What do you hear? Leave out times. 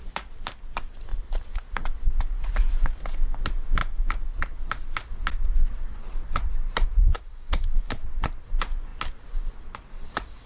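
A large knife cutting and splitting thin sticks of dry wood into kindling.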